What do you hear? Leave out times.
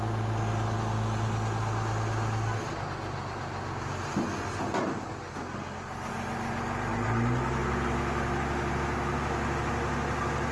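Truck-mounted crane's engine running at raised revs to drive the crane's hydraulics.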